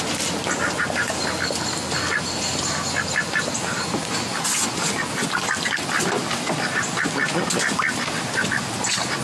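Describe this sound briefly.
White domestic ducks quacking quietly in short, scattered calls.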